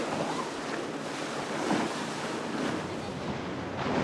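Surf and rough water, with wind buffeting the microphone. The noise rises and falls in repeated surges.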